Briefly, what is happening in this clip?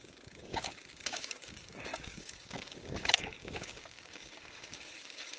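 Mountain bike ridden over a rough dirt trail: uneven tyre rumble with scattered knocks and rattles from the bike.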